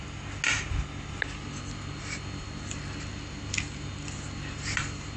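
A mixing utensil knocking against a stainless steel bowl while stirring batter: two sharp clicks about half a second in, the second with a brief metallic ring, and another near the end, with fainter taps between.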